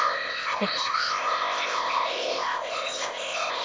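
A group of children shouting slogans together, many high voices overlapping in a steady chorus.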